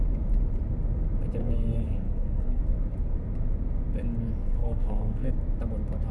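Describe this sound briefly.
Steady low rumble of road and engine noise inside a moving car's cabin. A man's voice speaks briefly a few times over it.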